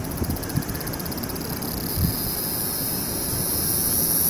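JR West 223-2000 series electric train running past on the line: a steady low rumble with a few soft thumps. A high-pitched buzzing pulses rapidly at first, then holds steady and grows louder toward the end.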